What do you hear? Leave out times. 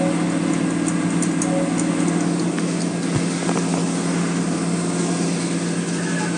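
Automatic car wash machinery heard from inside the car.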